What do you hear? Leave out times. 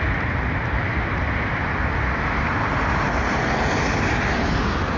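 Double-stack container freight train rolling past at a distance: a steady rumble and rolling noise of wheels on rail.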